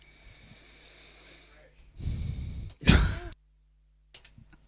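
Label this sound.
breathing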